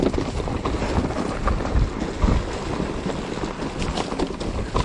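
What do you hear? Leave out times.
Mountain bike clattering and rattling as it rides fast downhill over a rough trail, with dense irregular knocks from the tyres and frame hitting bumps, over low wind rumble on the microphone.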